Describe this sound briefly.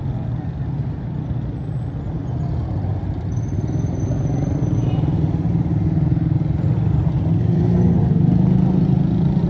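Street traffic.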